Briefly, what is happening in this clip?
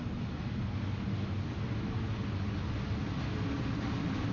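Locomotive-hauled electric passenger train pulling into a station platform: a steady low rumble that grows louder as it comes in.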